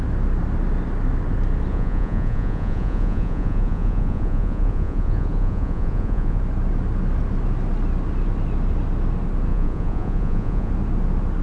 starlings on the harbour light ... xlr sass to zoom h5 ... bird calls from ... lesser black-backed gull ... herring gull ... grey heron ... wren ... ostercatcher ... harbour noises and a conversation about a walrus ...